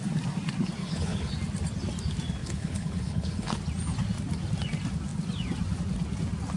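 Goats grazing close by: scattered small crunching and tearing clicks of grass being cropped and chewed, over a steady low hum, with one sharp click about three and a half seconds in.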